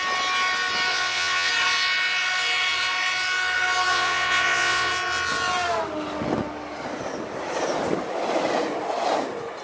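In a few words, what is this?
train horn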